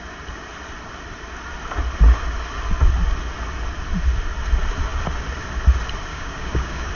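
Whitewater rapids rushing around a kayak. About one and a half seconds in it grows louder, with repeated low buffeting thumps from water and wind striking the microphone as the boat drops through the rapid.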